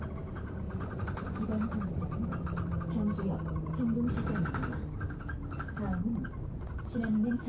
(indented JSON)
{
  "title": "Gyeongju-si, South Korea - Bus ride",
  "date": "2016-10-06 14:30:00",
  "description": "Public bus ride in Gyeongju City",
  "latitude": "35.84",
  "longitude": "129.21",
  "altitude": "39",
  "timezone": "Asia/Seoul"
}